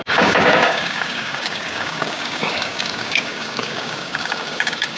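Eggs frying in a small copper non-stick pan on a camp stove: a steady sizzle, with a few sharp taps of eggshells being cracked near the end.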